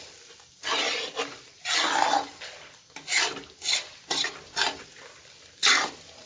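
Metal spatula scraping and stirring besan (gram flour) as it roasts in ghee in a metal kadhai, a rasping scrape with each stroke, roughly one stroke a second at an uneven pace.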